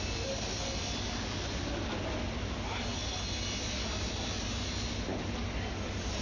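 Steady low rumble and hiss of machinery-like background noise in a large hall, with faint voices.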